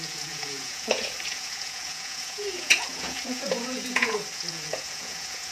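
Spice tempering (tadka) of cumin, mustard seeds, urad dal, coriander leaves, turmeric and red chilli powder sizzling steadily in hot oil in an iron kadai. A metal spoon clicks and scrapes against the pan a few times while stirring.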